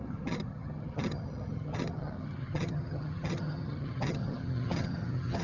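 Avro Lancaster bomber's four Rolls-Royce Merlin V12 engines droning overhead in a flypast, a steady low hum that grows louder from about two and a half seconds in. A sharp click repeats about every two-thirds of a second.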